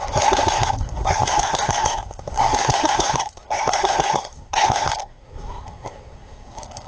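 Airsoft rifle firing on full auto: about six short bursts of rapid shots in quick succession, then it stops about five and a half seconds in.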